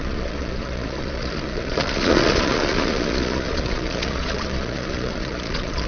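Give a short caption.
Rushing water of a dam tailrace: high floodwater released from the dam running fast past a rocky bank.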